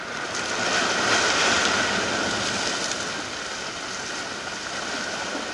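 Ocean surf washing up against shoreline rocks: a hiss that swells about half a second in, peaks, and ebbs away over the next few seconds.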